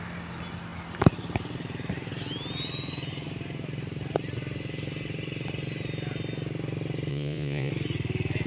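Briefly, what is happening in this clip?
Brushless electric motors and propellers of radio-controlled Pitts biplanes whining as they fly aerobatics, their pitch swinging up and down with throttle and passes.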